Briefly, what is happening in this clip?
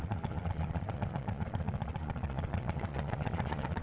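Lanz Bulldog tractors' single-cylinder hot-bulb two-stroke engines running steadily as they pull a trailer through mud.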